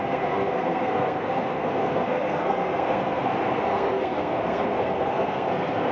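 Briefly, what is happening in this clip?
Steady running noise of a Gyeongchun Line electric commuter train heard from inside the passenger car: wheels rumbling on the rails.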